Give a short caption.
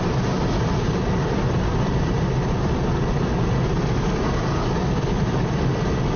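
Steady road and wind noise from a car driving at highway speed.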